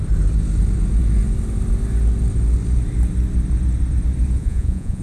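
Wind rumbling on an outdoor microphone, with a faint steady hum under it.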